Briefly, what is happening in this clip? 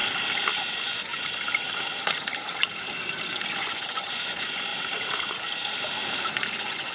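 Underwater ambience picked up by a submerged camera.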